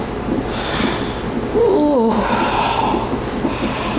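A woman breathing heavily through a labour contraction, with one short moan about two seconds in.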